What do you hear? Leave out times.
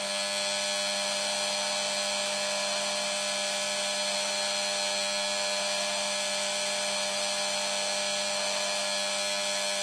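Steady electric buzz of the vibrator mechanism in a Lionel operating station accessory, driving the small figures around the platform.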